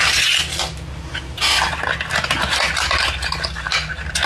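Paper and clear plastic wrapping rustling and tearing as a small advent calendar gift is unwrapped by hand, followed by a series of light clicks in the second half as small items are handled and set down.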